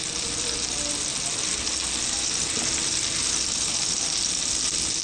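Pieces of butter melting and sizzling in a hot frying pan: a steady hiss that grows slightly louder.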